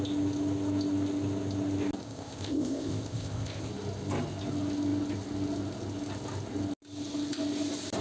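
Steady hum of an electric fan motor with a low drone, broken once by a sudden drop-out. A couple of light knocks and scrapes come from a steel ladle working masala in an iron wok.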